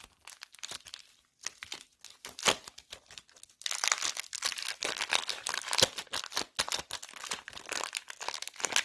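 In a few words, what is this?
foam bead brick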